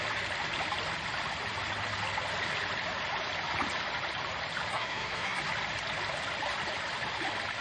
Sound effects > Natural elements and explosions
iPhone 16 stereo recording of creek